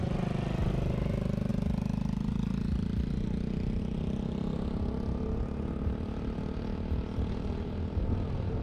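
Small quad bike engine running steadily as the ATV is ridden along sand.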